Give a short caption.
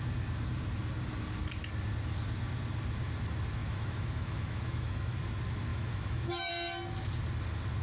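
SM42 6Dg/B diesel locomotive's engine running steadily, heard in the cab.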